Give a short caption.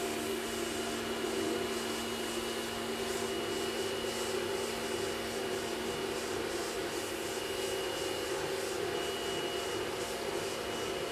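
A steady mechanical drone like a running motor.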